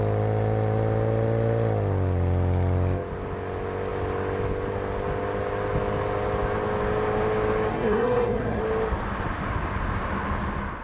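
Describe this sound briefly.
Chevrolet Camaro NPP dual-mode exhaust heard at the tailpipes under slow, increasing acceleration: the exhaust note climbs steadily in pitch and drops back at each upshift.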